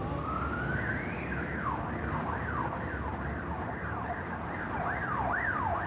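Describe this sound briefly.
A siren over a low city rumble: a slow wail rising and falling.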